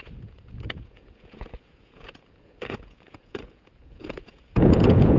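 Irregular crunching footsteps and pole strikes on rock and scree, a few a second. About four and a half seconds in this gives way abruptly to loud, steady wind buffeting the microphone.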